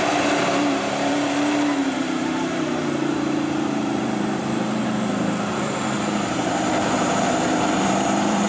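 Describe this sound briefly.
Mud truck's engine revving under load as it churns through deep mud, its pitch climbing and falling several times with the throttle.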